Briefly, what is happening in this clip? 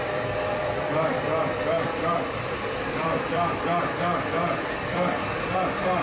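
Handheld hair dryer blowing steadily at close range.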